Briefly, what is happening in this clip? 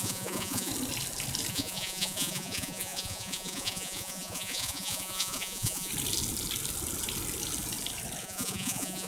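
Heavy rain pouring down: a steady rushing hiss with many spattering drops, over a constant low roar that sounds like a jet plane.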